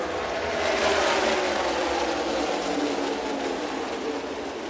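A pack of NASCAR stock cars' V8 engines passing at speed, the mass of engine notes falling in pitch as the cars go by.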